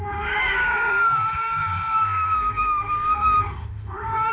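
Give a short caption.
Gray cat yowling at another cat facing it: a short call.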